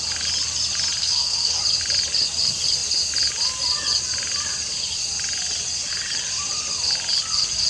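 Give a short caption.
Night insects, crickets among them, chirping steadily in rapid, even pulses.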